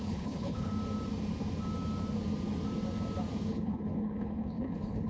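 A Cummins ISL9 diesel bus idling steadily, with a long hiss of compressed air being let out and short warning beeps about once a second over it, typical of a transit bus kneeling at a stop. The hiss cuts off a little under four seconds in, and a few light clicks follow.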